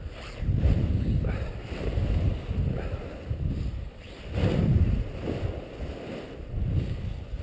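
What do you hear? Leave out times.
Wind buffeting the microphone in uneven gusts, mixed with the crinkling rustle of a nylon paraglider wing being bunched up by hand.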